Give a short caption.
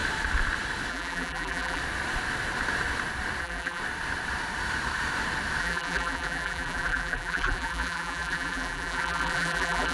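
Wind rushing over an action camera's microphone on a fast snowboard descent.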